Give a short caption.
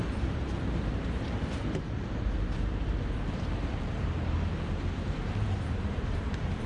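Outdoor urban ambience.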